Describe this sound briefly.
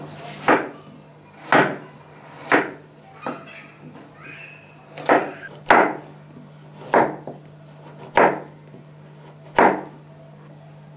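Kitchen knife slicing carrots on a wooden cutting board.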